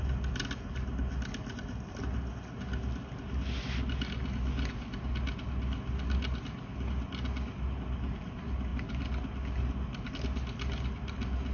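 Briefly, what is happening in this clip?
Hamster chewing a small piece of food held in its paws: quick, crisp crunching clicks over a low rhythmic thudding.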